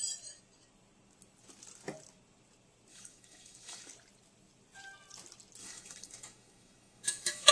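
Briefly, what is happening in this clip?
Metal cookware clinking and clanking against a disposable aluminium foil pan as braising sauce is poured from the pot over cooked pork ribs.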